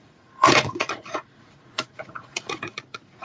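Clear plastic cutting plates of a hand-cranked die-cutting machine being handled and set in place over a die: a sharp clack about half a second in, then a run of light clicks and taps.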